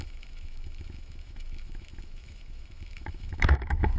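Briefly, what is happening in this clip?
Underwater sound picked up by an action camera in its waterproof housing while diving.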